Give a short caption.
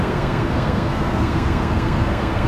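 Power-operated fabric soft top of an Aston Martin Virage Volante raising, its drive giving a steady hum over a low rumble.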